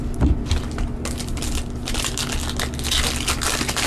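Foil wrapper of a baseball card pack crinkling as it is peeled and torn open by hand, with a low thump about half a second in.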